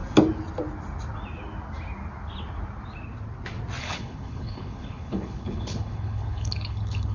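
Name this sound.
room ambience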